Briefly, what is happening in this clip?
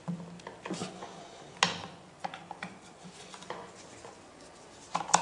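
Irregular metallic clicks and knocks from the hook and shuttle-race parts of an antique sewing machine being handled and fitted by hand.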